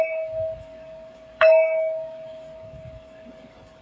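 A bell struck twice to open the meeting, once right at the start and again about one and a half seconds later. Each strike rings on with a clear tone and fades slowly. They are the last two of three strikes.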